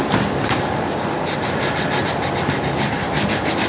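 Crayon rubbing on drawing paper in quick, short, faint strokes, about five a second, after a single sharp click about a second in.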